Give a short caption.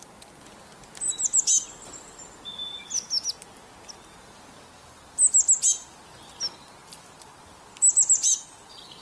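Wild birds calling.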